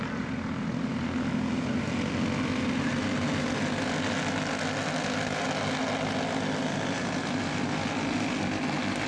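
Racing go-kart engines running steadily at speed, a continuous buzzing drone.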